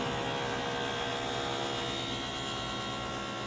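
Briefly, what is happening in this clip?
Table saw with a 3/4-inch stacked dado blade running and cutting a wide, deep dado in dense wood as the board is fed slowly.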